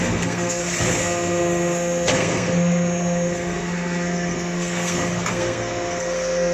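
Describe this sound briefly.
Hydraulic metal-chip briquetting press and its chain chip conveyor running with a steady machine hum, while loose metal chips are shoveled in and scrape and clatter on the steel conveyor hopper.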